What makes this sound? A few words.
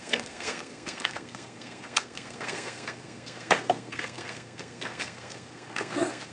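canvas handling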